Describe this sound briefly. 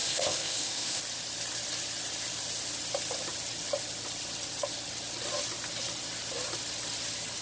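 Diced carrots and capsicum sizzling steadily in hot oil in a nonstick wok. A spatula scrapes and taps against the pan while stirring.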